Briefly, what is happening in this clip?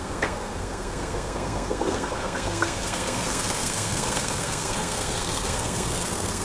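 Raw dough pieces deep-frying in hot oil in a pan.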